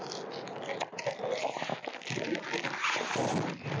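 Clear plastic packaging crinkling and rustling irregularly as a packed suit set is pulled open and handled, louder in the second half.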